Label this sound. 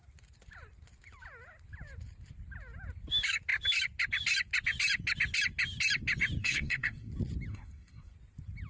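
francolin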